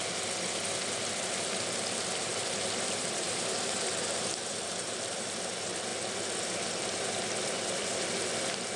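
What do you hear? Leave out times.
Cubed lamb frying with lemon pieces in tail fat in a pan, a loud steady sizzle.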